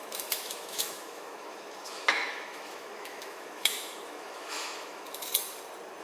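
Garlic cloves being peeled with a kitchen knife over a plastic cutting board: scattered light clicks and scrapes of the blade, the skin and the cloves set down on the board.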